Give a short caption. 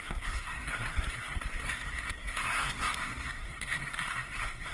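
Skis scraping and carving on hard-packed groomed snow, a steady hiss with a few sharp knocks along the way.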